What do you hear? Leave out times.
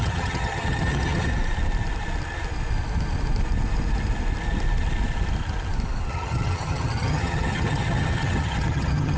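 Traxxas X-Maxx RC monster truck's brushless electric motor and drivetrain whining as it drives, heard from on board, over a heavy rumble of the tyres and chassis bouncing along a grassy dirt track.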